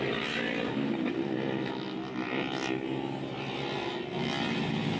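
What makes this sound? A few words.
motorcycle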